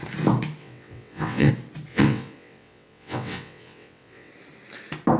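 Kitchen knife chopping pineapple slices on a wooden cutting board: about five separate knocks of the blade onto the board, spaced irregularly.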